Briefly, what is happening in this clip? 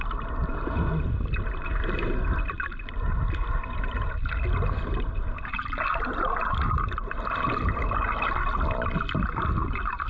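Muffled water gurgling and sloshing close to the microphone, in an unbroken wash with irregular surges.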